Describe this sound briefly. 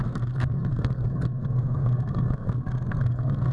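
Mountain bike riding a dirt forest trail, heard as a steady, loud rumble of wind and rolling on the camera's microphone, with many scattered knocks and rattles as the bike goes over bumps.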